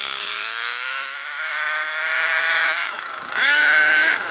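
HPI Savage 25 nitro RC monster truck's small two-stroke glow engine at full throttle, a high buzzing whine that climbs steadily in pitch. About three seconds in the throttle is let off for a moment, then it revs sharply up to a higher pitch and dips again near the end.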